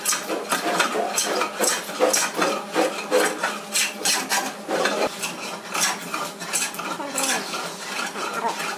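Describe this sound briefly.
Handmade wooden hand plane pushed stroke after stroke along a board, its iron shaving off curls of wood with a rasping scrape on each pass.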